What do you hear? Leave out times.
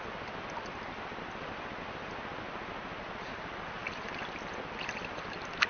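Steady hiss from a trail camera's microphone, with a few faint crackles and clicks from a white-tailed deer stepping through dry fallen leaves.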